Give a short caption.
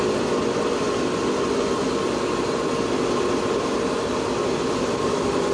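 Tractor-driven threshing machine running steadily under load while threshing pearl millet, a loud continuous mechanical drone.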